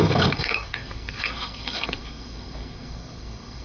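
Handling noise: a few light clicks and knocks in the first second and a half as a plastic action figure is moved about close to the microphone, then quiet room tone.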